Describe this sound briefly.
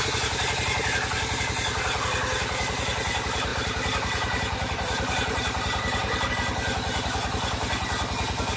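Sawmill band saw and its drive running steadily, a loud even drone with a fast low pulsing throughout.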